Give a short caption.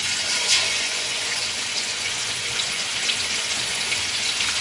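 Marinated mackerel slices shallow-frying in hot oil in a metal kadai.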